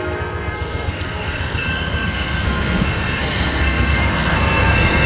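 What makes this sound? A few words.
train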